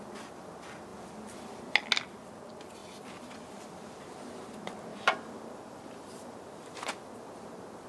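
A few short, sharp clicks and knocks over a low steady background as a plastic oil jug and its flexible hose spout are handled and fitted into a Honda Acty van's oil filler: a close pair about one and a half seconds in, one about halfway, a lighter one near the end.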